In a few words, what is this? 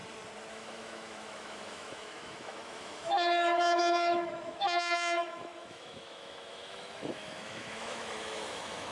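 train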